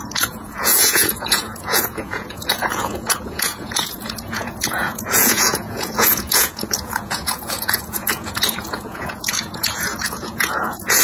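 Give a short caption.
Close-up eating sounds: a person slurping and chewing wide flat liangpi noodles in chili sauce, with many irregular wet smacks and clicks.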